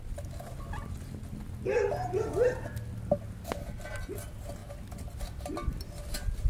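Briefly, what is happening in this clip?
Wood campfire crackling under a frying pan, with scattered small pops over a low rumble.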